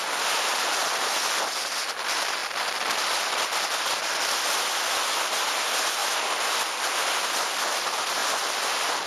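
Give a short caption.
Steady rush of wind buffeting the microphone of a camera on a moving motorcycle, drowning out the engine.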